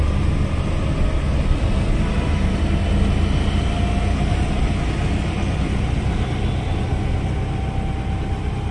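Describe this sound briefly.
Street traffic with vehicle engines running and idling in a steady low rumble.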